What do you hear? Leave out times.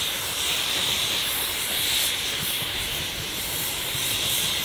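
Steam locomotive hissing steam steadily, with brief louder gusts now and then.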